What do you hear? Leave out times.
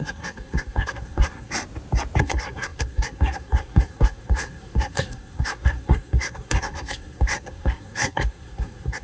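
Pen writing on paper.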